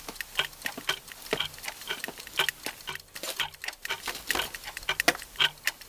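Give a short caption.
Foley-recorded clocks ticking, many at once and out of step, with sneaker footsteps on a concrete floor.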